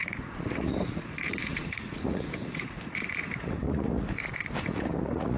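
Bicycle freewheel ticking as the rider coasts, coming in short spells four or so times, with wind buffeting the microphone.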